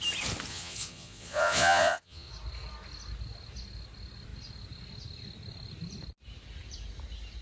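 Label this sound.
rooster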